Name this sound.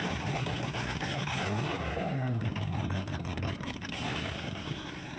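car engine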